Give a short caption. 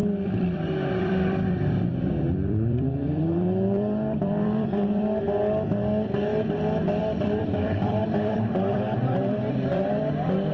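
Several stock front-wheel-drive cars' engines revving at once, their pitch rising and falling again and again as they accelerate and back off.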